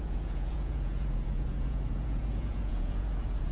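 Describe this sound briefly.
Diesel semi-truck engine idling with a steady low rumble, and a single sharp click a moment in.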